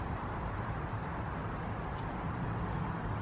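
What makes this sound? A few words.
insects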